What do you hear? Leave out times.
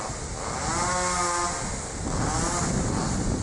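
Wind buffeting the microphone, a steady low rumble.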